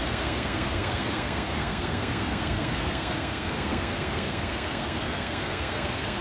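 Steady heavy rain from a thunderstorm, an even hiss of downpour on the ground and foliage with no break or rumble.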